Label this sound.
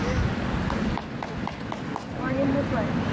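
clapping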